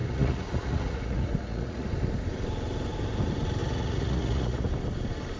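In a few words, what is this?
motorcycle engine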